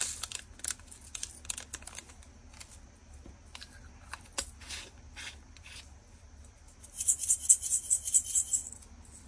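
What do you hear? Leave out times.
Small plastic bags of diamond-painting drills crinkling and being snipped open with scissors, and the tiny plastic drills pouring with a rattling patter into plastic storage bottles.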